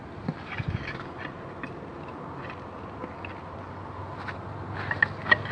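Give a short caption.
Irregular metallic clinks and taps of an adjustable wrench and other hand tools against the steel hub of an excavator final drive.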